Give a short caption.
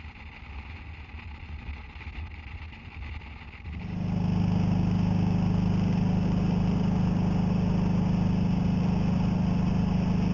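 Motorcycle riding at highway speed, heard from a bike-mounted camera: a steady engine drone under road and wind noise.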